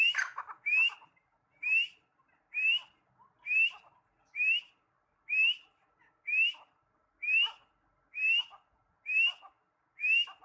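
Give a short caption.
Grey francolin (teetar) calling.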